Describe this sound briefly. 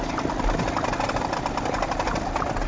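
VéloSoleX 3800 moped's 49 cc two-stroke engine idling with a fast, even putter.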